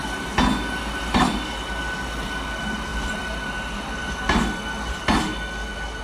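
Eastern Railway EMU local train running past, its wheels clacking over a rail joint in pairs of sharp clacks under a steady rumble and a thin, steady high whine.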